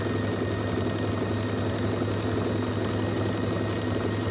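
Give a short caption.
Domestic electric sewing machine stitching a seam, running steadily at an even speed without pause.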